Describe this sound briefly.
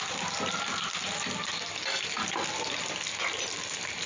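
Battered cauliflower pakoras deep-frying in hot oil.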